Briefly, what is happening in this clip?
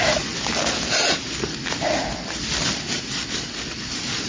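Weeds being pulled up by hand from dry soil: several short rustling pulls.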